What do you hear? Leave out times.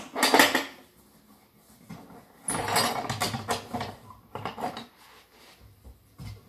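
Hands handling a wooden crate and its lid latches.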